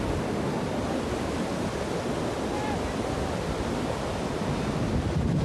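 Sea surf breaking and washing up the beach in a steady, loud rush of noise, swelling louder near the end.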